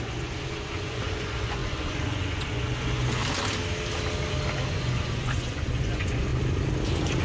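Steady low engine rumble, like motor vehicles running close by, with a brief hiss about three seconds in.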